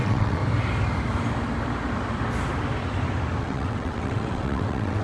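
Diesel engine of a front-engined Hino AK240 bus running steadily at idle, a low even hum, with a brief hiss about two seconds in.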